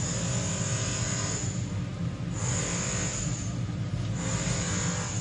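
Hotteok frying in shallow oil on a flat steel griddle, sizzling, with the hiss swelling three times. A steady low hum runs underneath.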